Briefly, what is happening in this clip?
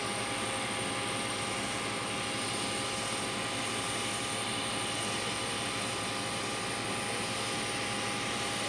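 Parked Boeing 737 airliner's auxiliary power unit running: a steady turbine whine with several high tones over an even rush.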